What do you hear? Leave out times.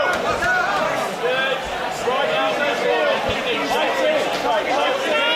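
Several voices of the watching crowd calling out over one another, with no single voice carrying through.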